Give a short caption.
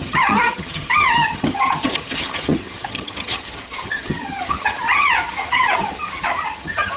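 Mini Shichon puppies yipping and whining as they play-wrestle.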